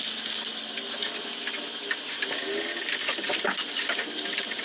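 Oil sizzling faintly in a frying pan, with a few sharp clicks of metal tongs as fried potato slices are lifted out onto a plate.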